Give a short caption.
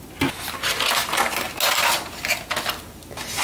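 A plastic watercolour paint case being opened and handled: a few faint clicks.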